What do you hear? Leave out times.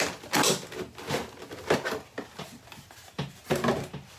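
Packaging being handled while rummaging through a clipper box: faint rustling with scattered sharp clicks and knocks as items are picked out.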